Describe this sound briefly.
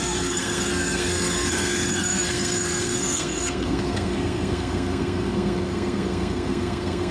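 Vertical panel saw's circular blade cutting through a plywood sheet in two passes.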